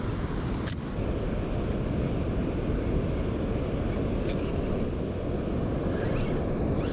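Steady outdoor wind and surf rumble, heaviest in the low end, with a few short sharp clicks about half a second in and again past the middle.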